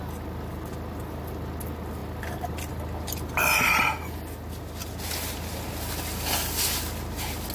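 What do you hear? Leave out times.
Eating and drinking inside a car: small clicks and rustles over a steady low hum.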